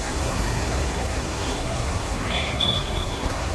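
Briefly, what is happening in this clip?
Outdoor ambience: a steady low rumble, typical of wind on the microphone.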